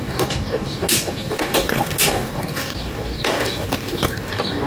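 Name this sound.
axe chopping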